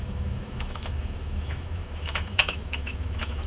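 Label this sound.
keyboard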